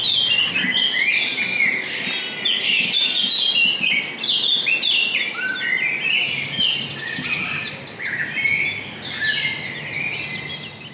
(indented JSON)
{
  "title": "Méry-sur-Oise, France - Morning Birds at the entrance of the Quarry Hennocque",
  "date": "2015-01-07 05:34:00",
  "description": "Les oiseaux chantent à l'aube, Devant l'entrée des carrières abandonnées d'Hennocque.\nMorning Birds at the entrance of the Quarry Hennocque",
  "latitude": "49.07",
  "longitude": "2.20",
  "altitude": "48",
  "timezone": "GMT+1"
}